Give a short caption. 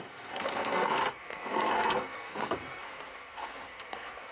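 Handling noises from a chainsaw mill being set up by hand, with the saw not running.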